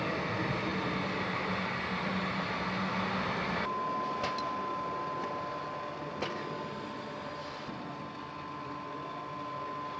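Assembly-hall machinery noise: a steady hiss and hum that changes abruptly about three and a half seconds in to a quieter, steady high-pitched hum, broken by two sharp clicks.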